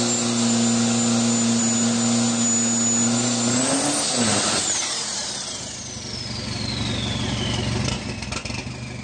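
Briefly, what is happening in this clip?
Drag-prepped Isuzu D-Max pickup's turbodiesel engine revving hard through a tyre-smoking burnout.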